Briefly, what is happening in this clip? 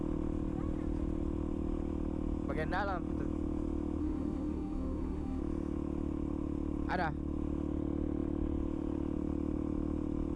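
Yamaha WR155R's single-cylinder engine running steadily at cruising speed.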